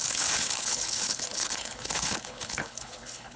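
Thin clear plastic bag crinkling as it is pulled open by hand, then a single sharp click near three seconds in.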